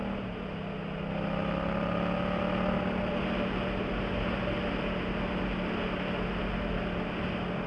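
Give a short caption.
Yamaha MT-07's parallel-twin engine through an aftermarket Jeskap GP Carbon exhaust, running steadily at highway speed under a constant rush of wind.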